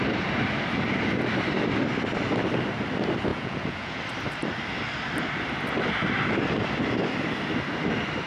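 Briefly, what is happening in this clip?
Bombardier CRJ900's two rear-mounted General Electric CF34 turbofans at takeoff thrust as the jet begins its takeoff roll: a steady, loud rushing jet noise with a ragged, fluttering rumble underneath.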